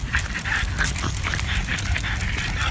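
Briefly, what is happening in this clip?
A dog panting, with scattered light clicks.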